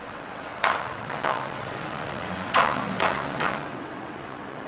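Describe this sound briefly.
Hammering: about six sharp, irregularly spaced strikes with short ringing tails, over steady background noise.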